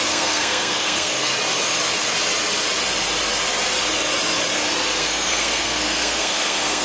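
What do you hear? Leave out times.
Hand-held hair dryer blowing hot air through hair during a round-brush blow-dry.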